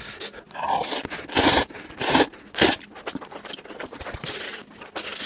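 A person slurping spicy stir-fried instant noodles up close, then chewing. There are three short, loud slurps in the first half, then quieter mouth noises.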